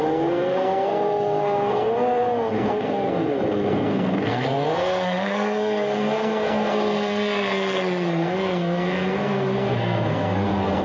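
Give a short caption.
Several front-wheel-drive stock cars' engines racing on a dirt track, their pitch rising and falling again and again as they accelerate out of and lift into the turns, often more than one engine at a time.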